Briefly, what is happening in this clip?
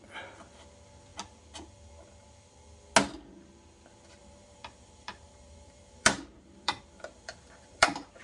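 Hammer tapping a sharp 1-inch chisel wedged in the seam of a plastic laptop charger case held in a bench vise.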